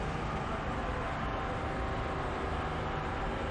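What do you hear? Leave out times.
Steady background din of traffic with a low hum, no single event standing out.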